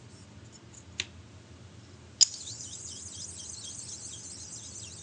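An abrasive stone rubbed in quick strokes over a metal part to knock down high spots, a high scratchy rasp lasting about three seconds. It follows a light click and then a sharp click, the loudest sound, as the stone is set on the metal.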